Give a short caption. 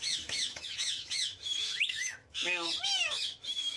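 Indian ringneck parrot (rose-ringed parakeet) giving a quick run of shrill, repeated squawks.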